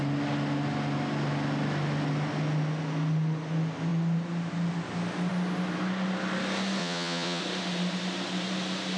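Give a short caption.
Super Farm class diesel pulling tractor running flat out under load as it drags the weight sled.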